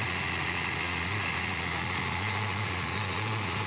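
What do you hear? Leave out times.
Diesel engine of an 8-ton Voltas forklift running steadily.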